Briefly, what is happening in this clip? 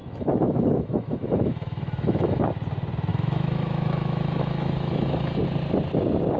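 A moving road vehicle, its engine running under wind rushing over the microphone.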